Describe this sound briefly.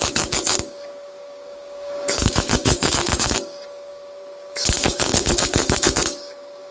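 MIG welder tacking thin sheet steel.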